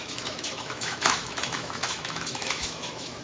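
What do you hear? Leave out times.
Plastic cello-wrapped trading card packs crinkling and tapping faintly as they are handled and set down.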